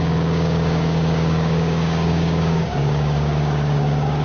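Sonalika DI-750 III tractor's diesel engine running loud and hard at high revs. About three seconds in it briefly dips, then carries on at a slightly lower pitch.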